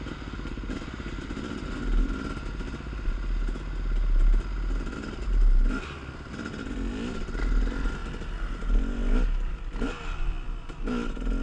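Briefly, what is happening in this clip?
Dirt bike engine revving up and down repeatedly as it is ridden over rough, rocky trail, with frequent knocks and clatter from the bike over rocks.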